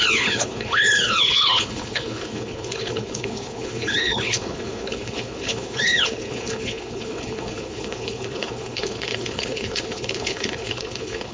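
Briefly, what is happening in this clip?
Very young Ragdoll kittens mewing as they nurse.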